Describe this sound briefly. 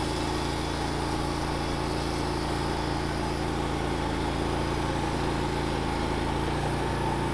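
Wood-Mizer LT15 bandsaw mill's engine running steadily at speed while sawing pine.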